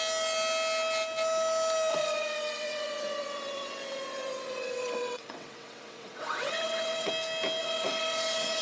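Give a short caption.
Sharp, irregular taps of a steel chisel cutting a joint in hardwood, over a steady workshop hum.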